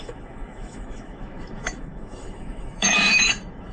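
Metal tools and fittings clinking on a milling machine table, with a short harsh metallic scrape or rattle about three seconds in. The mill itself is not running.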